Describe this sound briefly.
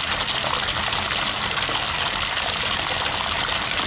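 Bathtub faucet running steadily, water gushing into the tub in an unbroken, hissy splash.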